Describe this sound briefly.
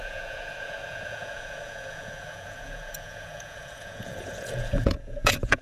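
Underwater ambience of a swimming pool heard through an action camera's waterproof housing.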